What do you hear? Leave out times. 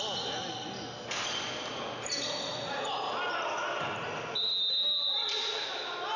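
Basketball game in a gym: a ball bouncing on the hardwood court and players calling out, echoing in the hall.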